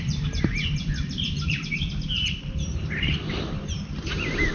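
Several birds calling and singing at once along a wooded riverbank at dawn: a fast run of repeated high notes in the first two seconds, with assorted whistled calls throughout. A steady low rumble sits underneath.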